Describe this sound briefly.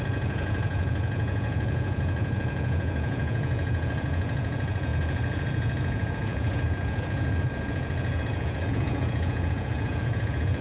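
Steady engine and road noise of a moving car, heard from inside the cabin: a constant low rumble with a faint steady whine above it.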